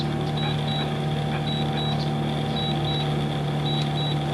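DJI Mini 2 remote controller beeping in pairs of short high beeps, repeating about once a second: its alert that return-to-home is under way. A steady low hum runs underneath.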